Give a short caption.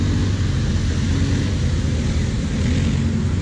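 ATV engines running steadily, one revving up and down as a quad churns through a deep mud pit.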